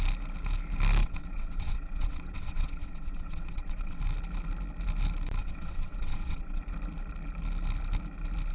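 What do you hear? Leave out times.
Steady low rumble of wind buffeting and road vibration on a bicycle-mounted action camera during a climb, with scattered sharp clicks and knocks.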